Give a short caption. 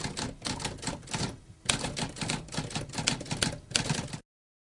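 Typewriter keys being struck in a rapid run of clicks.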